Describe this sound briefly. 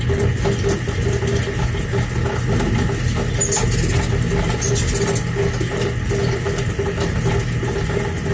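Steady rain pattering in a thunderstorm, with a few brief high chirps from hummingbirds.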